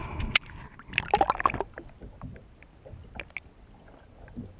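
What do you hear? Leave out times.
Seawater sloshing and gurgling around an action camera dipped at the surface beside a boat hull, with irregular sharp splashes.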